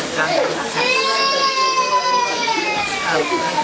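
Chatter of many people in a hall, over which a child's voice cries out in one long high note from about a second in, falling slightly in pitch before it stops near the end.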